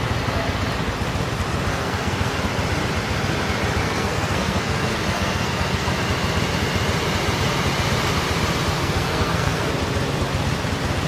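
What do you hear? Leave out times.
A steady low engine hum.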